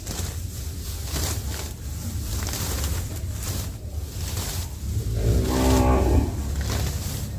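A cow mooing once, a single call of about a second a little past the middle, over repeated rustling and snapping of leafy plants being handled.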